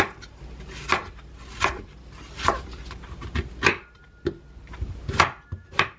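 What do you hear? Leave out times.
Chef's knife chopping vegetables (onion and zucchini) on a wooden cutting board.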